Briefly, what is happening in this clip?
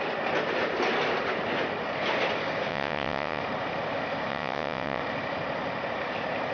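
570-horsepower John Deere 9570RX articulated track tractor running with a grain cart.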